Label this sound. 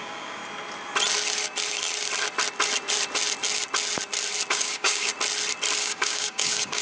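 welder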